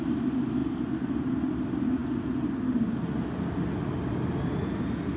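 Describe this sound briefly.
Boeing 777 freighter's GE90 jet engines running at taxi power as the aircraft rolls along the taxiway.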